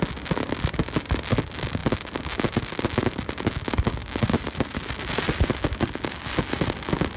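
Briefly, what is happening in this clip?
Fireworks display going off in a dense, continuous run of bangs and crackles.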